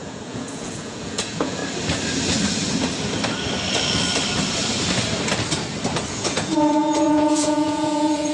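Passenger train rolling in along the platform, with a growing rumble and wheels clicking over the rail joints. Near the end a train horn sounds for about two seconds.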